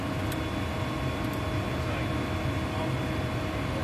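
Concrete pump truck running steadily, its diesel engine and hydraulics working the boom as it is raised and unfolded: a constant low rumble with a few steady whining tones over it.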